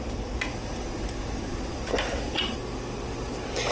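A few faint, separate clicks as a bicycle pedal is threaded by hand onto the crank arm, the pedal spun towards the front of the bike.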